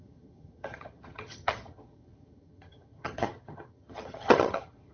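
Skincare packaging being handled while items are picked out of a container: a series of short knocks and rustles, the loudest and longest about four and a half seconds in.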